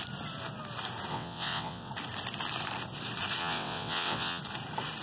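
Wrapping crinkling and rustling in short, irregular bursts as a small ribbon-tied bundle is handled and unwrapped.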